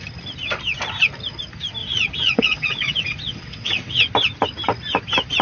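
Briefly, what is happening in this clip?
Chickens clucking.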